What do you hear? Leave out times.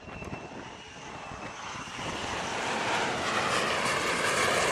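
F-35C Lightning II jet engine on a carrier landing approach. A thin high whine comes first.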